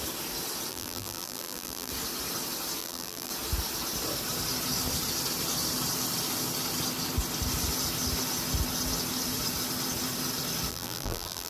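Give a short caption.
Kitchen tap running in a steady stream into a stainless steel sink basin that is filling with water.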